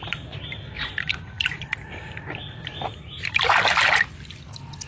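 A hand sloshing and splashing about in a tub of soapy water, with scattered small splashes and a louder burst of splashing, under a second long, past the middle.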